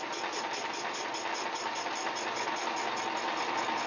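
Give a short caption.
Old Atlas metal lathe running with its cutting tool turning a cast aluminium flywheel: a steady machine whir with a fast, even pulsing.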